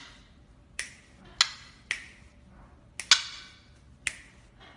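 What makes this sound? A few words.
clicks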